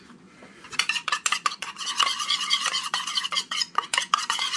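Metal spoon stirring an oil-and-vinegar dressing in a small stainless steel bowl: rapid clinking and scraping of spoon against metal, starting about a second in.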